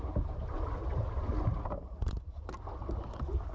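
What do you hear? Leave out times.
Wind buffeting the microphone, with water sloshing around a small wooden boat at sea.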